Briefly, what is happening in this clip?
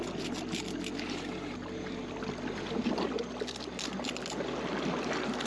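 Shallow seawater splashing and trickling with scattered sharp splashes, as a fish is filleted with a knife in the water.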